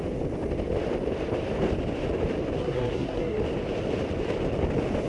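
Steady wind rush on the microphone of a motorcycle cruising at a constant speed, with the motorcycle's engine and road noise running underneath.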